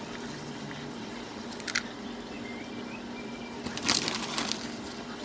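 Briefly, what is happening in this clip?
Wax flakes poured in short rustling bursts into an aluminium pouring pitcher on a kitchen scale, over a steady low hum.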